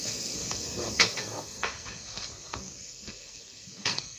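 Clacks and knocks of a commuter train's interior door being opened and shut as someone passes through, the loudest about a second in and another near the end, over the steady running noise of the moving train, which drops away after about two seconds.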